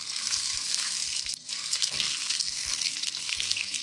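Boiled potato chunks frying in hot oil in a kadai, a steady sizzle that briefly drops out about one and a half seconds in.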